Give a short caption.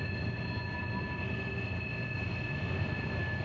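Freight cars rolling past on a tight curve, steel wheels on rail rumbling steadily while wheel flanges squeal in two steady high tones.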